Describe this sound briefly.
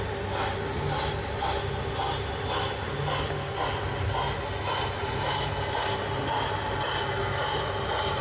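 Sound-fitted O gauge model pannier tank locomotive chuffing steadily as it runs.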